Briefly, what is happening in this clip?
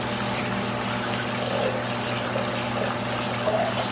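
Thick-cut bacon sizzling in a frying pan: a steady hiss with faint scattered crackles, over a steady low hum.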